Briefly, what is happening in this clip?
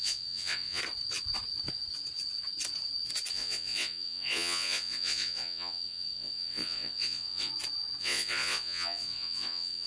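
Insects shrilling steadily on one high pitch, with scattered sharp clicks and knocks.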